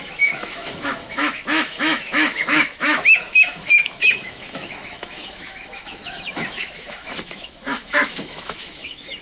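Domestic ducks quacking in a run of short calls, about two a second, with four loud high-pitched peeps from young birds a little after three seconds in; fainter calls follow.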